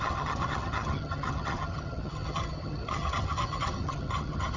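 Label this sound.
hand saw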